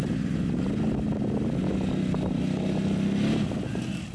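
ATV engine revving in deep mud: it climbs about a second in, holds one high, steady pitch, then eases off about three and a half seconds in. Other quad engines run under it as a low rumble.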